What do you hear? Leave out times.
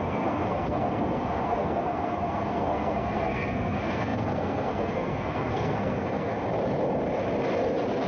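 Tokyu 3000 series electric train running between stations, heard from inside the car: a loud, steady rumble of wheels on rail and running gear.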